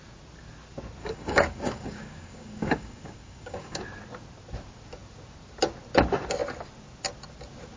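Scattered clicks and knocks of hard plastic and metal parts as hands fit a replacement coolant heat storage (CHS) tank water pump into place on a 2009 Toyota Prius. They come irregularly, starting about a second in.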